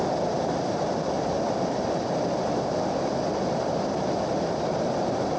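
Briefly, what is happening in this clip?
Steady roar of a creek waterfall pouring over a steep drop.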